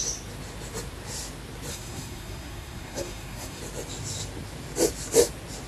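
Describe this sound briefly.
Graphite pencil scratching on sketchbook paper.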